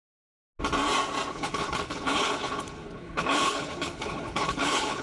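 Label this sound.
car engine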